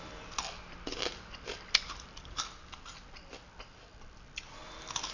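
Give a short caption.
Close-up chewing of rice and fried soya chunks eaten by hand, with scattered short sharp clicks from the mouth and fingers. A faint steady hum sits underneath.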